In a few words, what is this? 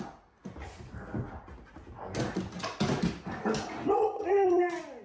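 dog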